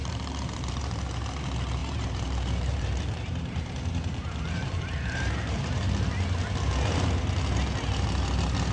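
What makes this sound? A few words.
monster truck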